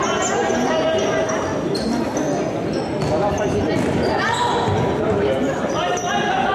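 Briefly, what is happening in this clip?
Indoor football match in a sports hall: the ball being kicked and bouncing on the hall floor, mixed with players' and spectators' shouts echoing around the hall.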